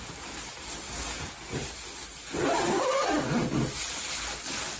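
The long zipper of a padded winter coat being pulled up from the hem to the collar, with fabric rustling. About two and a half seconds in, a louder vocal cry lasts about a second.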